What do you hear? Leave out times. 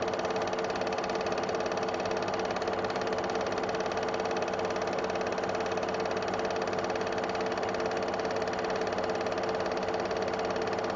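An 8mm film projector running: a steady, unchanging mechanical whirr with a hum of several even tones.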